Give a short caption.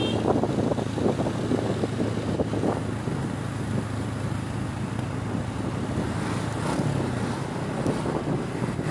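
Motor scooter running at a steady cruise, its low engine hum mixed with wind and road noise rushing over the microphone.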